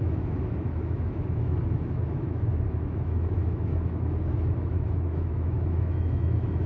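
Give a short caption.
Steady low rumble of a car cruising at highway speed, heard from inside the cabin.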